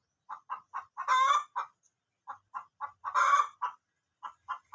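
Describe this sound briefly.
Chickens clucking.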